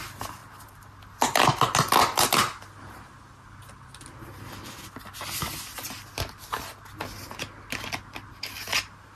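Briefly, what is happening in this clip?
Pokémon trading cards and their foil booster pack being handled by hand.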